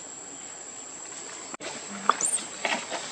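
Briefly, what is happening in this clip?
Forest ambience: a steady high-pitched insect drone.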